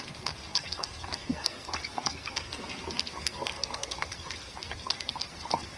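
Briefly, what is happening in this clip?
A fox lapping and chewing raw egg from a small bowl.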